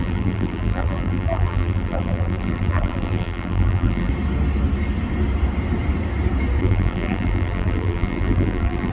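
Amtrak diesel locomotive running as it approaches slowly along the track, a steady low rumble with faint voices in the background.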